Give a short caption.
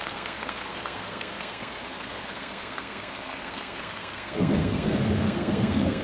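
Steady rain falling, with two low rumbles of thunder.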